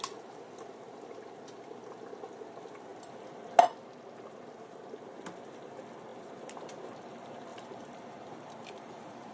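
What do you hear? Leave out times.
A large pot of chili base boiling steadily.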